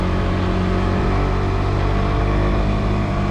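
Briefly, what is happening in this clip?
Suzuki GSX-R150's single-cylinder engine running under way.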